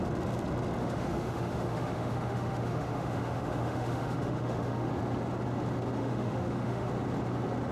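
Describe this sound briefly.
Steady road and engine noise heard from inside a vehicle cabin at highway speed.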